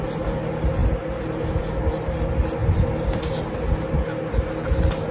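Pencil sketching on paper: faint, irregular scratchy strokes as lines are drawn in.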